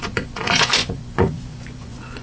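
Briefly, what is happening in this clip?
Small clicks and knocks of a 3D-printed plastic part and a hex key being handled and fitted. The taps are faint.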